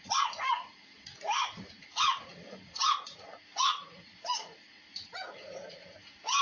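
Puppy about a month old yipping: a string of about ten short yaps, each rising and then falling in pitch, coming roughly one a second.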